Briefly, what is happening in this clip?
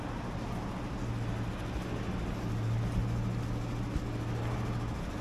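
City street ambience: a steady low mechanical hum over a background hiss.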